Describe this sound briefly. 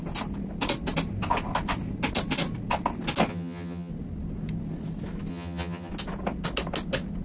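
Quick irregular runs of sharp metallic clicks from a wrench tightening the triple clamp bolts and fork cap on a Honda XR250 Tornado's front fork.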